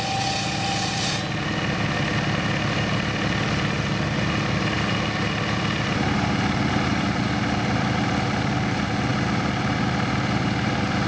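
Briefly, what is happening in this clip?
Kubota single-cylinder diesel engine running steadily on a walk-behind concrete cutter.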